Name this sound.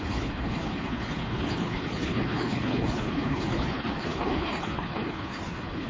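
freight train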